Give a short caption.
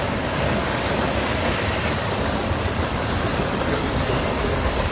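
Freight train cars (tank cars and covered hoppers) rolling past close by, their steel wheels on the rail making a steady, continuous noise with clicking over the rail joints.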